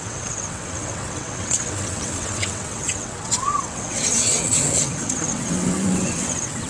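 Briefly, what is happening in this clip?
Insects chirping in short, repeated high trills, with scattered sharp clicks and smacks from eating by hand.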